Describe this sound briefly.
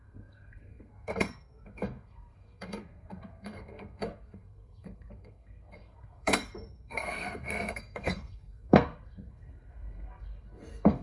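Steel bars being handled on a wooden workbench: scattered clinks and knocks of metal against metal and wood.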